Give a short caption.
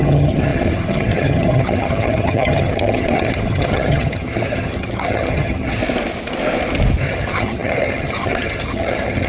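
Corratec mountain bike rattling as its tyres run over a bumpy dirt trail.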